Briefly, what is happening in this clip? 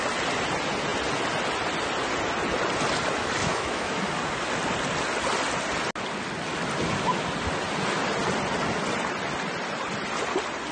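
Small waves washing up and drawing back over a sandy shore, the surf swelling and easing in a steady hiss.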